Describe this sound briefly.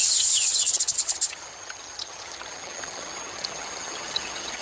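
Rattlesnake shaking its tail rattle as a warning.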